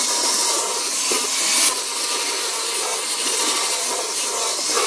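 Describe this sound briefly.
Handheld electric die grinder with a small abrasive drum sanding a fibreglass fillet, a steady hissing rasp that wavers as the drum is worked along the surface.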